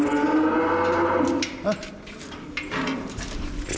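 A bovine mooing once, one long call that rises at its start and lasts about a second and a half. It is followed by a few scattered knocks and clatter.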